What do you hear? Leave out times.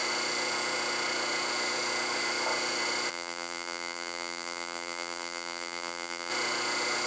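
Taig benchtop metal lathe running steadily, giving a constant hum and whine at a few fixed pitches. A few light clicks come through as the tooling is handled.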